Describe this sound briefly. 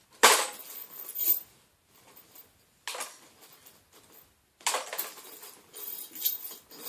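Small hard objects clattering as they are tossed back into a container.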